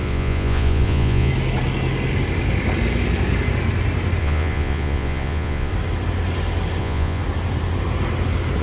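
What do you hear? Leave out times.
Street traffic led by London double-decker buses: steady low engine noise as New Routemaster buses pass and pull in to the stop. A short hiss of air brakes comes late on.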